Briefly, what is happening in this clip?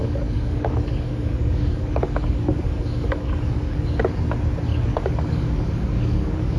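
Irregular sharp clicks and taps, a dozen or more, from treats dropped into open cardboard boxes and a dog nosing through them, over a steady low background hum.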